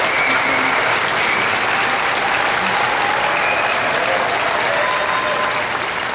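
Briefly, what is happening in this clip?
Large audience applauding, with scattered cheers and whoops.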